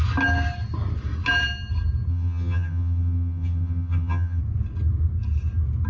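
Metal clutch plates of a twin-disk clutch clinking and ringing as they are handled and fitted onto the flywheel. Two sharp clinks come about a half and one and a half seconds in, then lighter taps and ticks, over a steady low hum.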